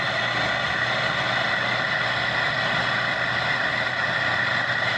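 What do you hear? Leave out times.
Gas brazing torch flame hissing steadily as a copper refrigerant pipe joint is heated, with a steady low hum underneath.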